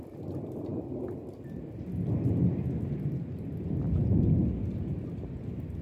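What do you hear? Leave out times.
Thunder from a nearby thunderstorm.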